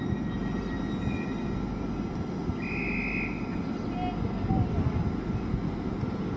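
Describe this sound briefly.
Hull Trains Class 802 bi-mode train standing at the platform, its equipment giving a steady low hum with a thin high whine.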